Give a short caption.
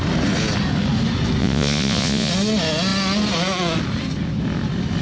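Off-road dirt bike engines running and revving, the pitch wavering up and down, with voices mixed in.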